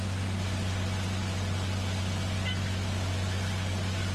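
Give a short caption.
A John Deere 4555 tractor's six-cylinder diesel engine running steadily under load as it pulls a disk harrow through corn stalks, holding one constant pitch.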